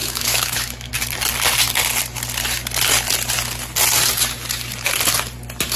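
A strip of clear plastic bags of diamond-painting drills crinkling as it is handled and turned over, in irregular crackles, with one sharp click near the end.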